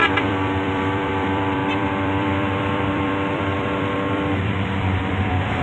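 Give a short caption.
Vehicle horns sounding in long, steady tones.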